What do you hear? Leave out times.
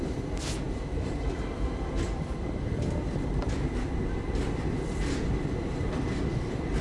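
Indian Railways express train pulling out of the station, heard from an open coach doorway: a steady rumble of wheels on the rails, broken by irregular sharp clicks and clacks over rail joints. A faint, steady high whine runs underneath.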